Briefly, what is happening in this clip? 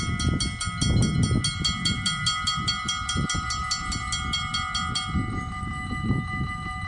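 Railway level-crossing warning bell ringing with rapid, evenly repeated strokes while the barriers lower.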